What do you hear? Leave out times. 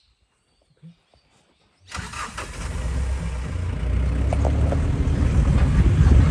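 A few scattered light clicks and knocks.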